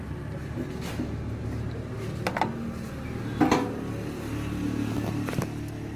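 Mahindra Yuvo 575 DI tractor's diesel engine idling steadily, with about four short metallic knocks, the loudest a little past the middle.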